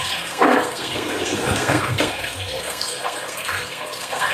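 Hot oil sizzling steadily in a kadhai as jalebi fry. A sharp knock about half a second in is the loudest sound, with a few lighter knocks after it.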